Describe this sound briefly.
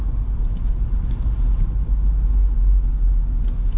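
Car driving slowly, heard from inside the cabin: a steady low rumble of engine and road noise.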